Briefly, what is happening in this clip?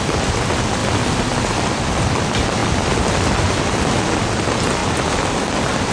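Steady rain falling, an even hiss.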